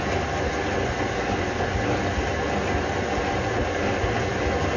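Electric stand mixer running steadily, its paddle beating sugar, brown sugar and coconut oil together in a stainless steel bowl.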